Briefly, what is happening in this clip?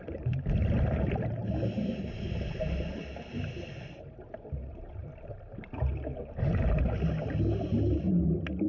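Underwater recording of a scuba diver breathing through a regulator.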